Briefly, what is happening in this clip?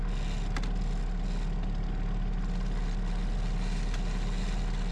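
Small outboard motor running steadily, pushing a sailboat along at low speed.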